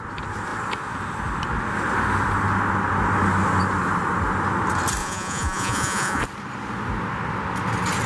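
Steady road noise of passing traffic, with a few brief light rattles about two-thirds of the way through and again near the end.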